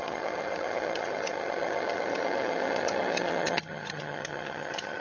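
A small motor hums steadily with scattered crackling clicks. About four seconds in, the sound drops suddenly and a lower hum slides down in pitch, as a motor does when it winds down.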